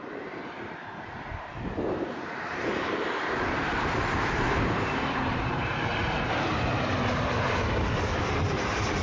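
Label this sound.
airliner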